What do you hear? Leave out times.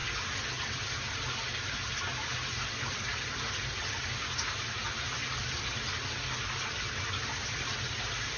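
Steady hiss of water running in a small tiled bathroom.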